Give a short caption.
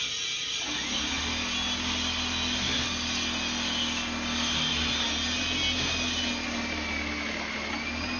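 A motor-driven shop machine running with a steady hum and a thin high whine.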